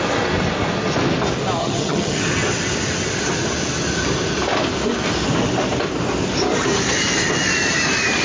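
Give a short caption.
Model railway exhibition hall ambience: a steady wash of background noise with a murmur of visitors' voices and train sounds from the layouts, including a few faint gliding tones.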